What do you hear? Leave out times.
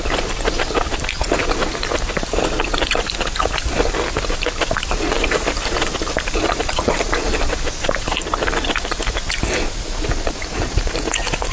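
A person chewing and biting soft food close to the microphone, with many small mouth clicks throughout.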